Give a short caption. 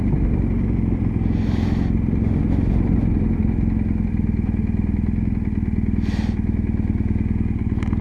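Motorcycle engine running steadily at low speed as the bike slows almost to a stop, a low even drone.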